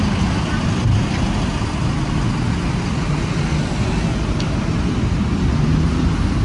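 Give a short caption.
Street traffic noise: a steady low rumble of vehicle engines.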